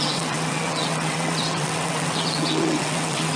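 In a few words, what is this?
pigeon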